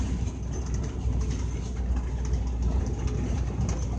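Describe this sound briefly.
Scania K310UD double-decker bus's five-cylinder diesel engine running under way, a steady low drone heard from inside the bus.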